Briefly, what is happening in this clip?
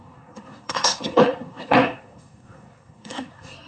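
Wooden beams knocked and shifted on a wooden workbench, with sharp knocks early on.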